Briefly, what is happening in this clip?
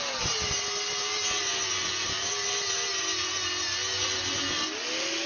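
Handheld angle grinder cutting into a steel bar clamped in a vise, the disc grinding through the metal in several long loud passes with lighter spells between them.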